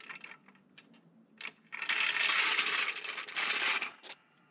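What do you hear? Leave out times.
Steel trolley jack being worked and pulled out from under a car.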